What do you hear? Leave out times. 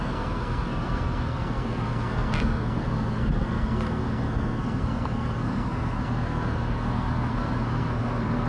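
Dodge Charger GT's 3.6-litre V6 running at a steady hum while driving, with tyre and road noise.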